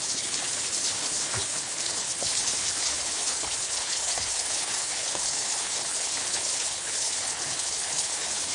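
Steady rain falling, with scattered individual drops standing out as small ticks.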